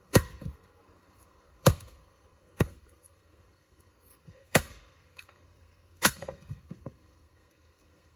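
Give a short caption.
An axe splitting firewood rounds.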